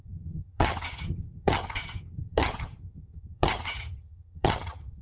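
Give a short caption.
Glock pistol shots fired in strings at steel targets, the plates ringing briefly after hits.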